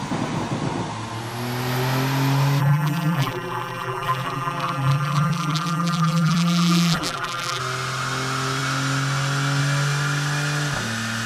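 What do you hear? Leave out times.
BMW M2 G87's twin-turbo inline-six, breathing through an Akrapovic slip-on exhaust, running on a chassis dyno.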